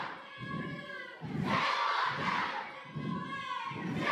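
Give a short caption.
Haka performed by a children's kapa haka group: many young voices chanting and shouting in unison over rhythmic thumps of stamping and slapping.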